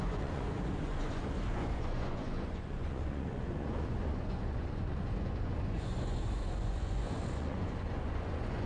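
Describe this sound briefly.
A steady, loud low engine rumble with a faint high whine that comes and goes several times.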